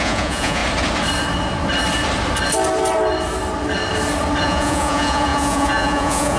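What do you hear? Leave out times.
A lashup of six GE diesel locomotives running light.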